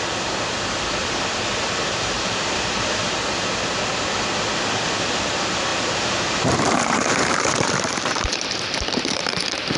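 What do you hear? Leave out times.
Heavy rain falling as a steady hiss.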